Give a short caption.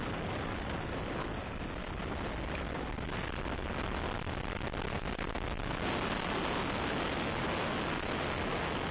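Yamaha XT660Z Ténéré's single-cylinder engine running at speed, mixed with heavy wind rush on the bike-mounted microphone. It is a loud, steady, unbroken noise.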